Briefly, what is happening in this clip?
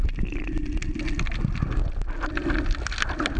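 Muffled rushing and gurgling of water picked up by a camera held underwater, with many small clicks throughout.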